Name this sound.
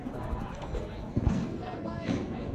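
bowling pins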